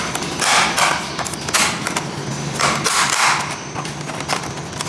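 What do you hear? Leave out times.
Irregular sharp clicks and knocks of wall plug sockets being screwed to a panel and their parts fitted.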